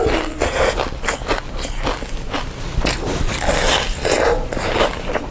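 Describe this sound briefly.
Close-miked crunching and chewing of food.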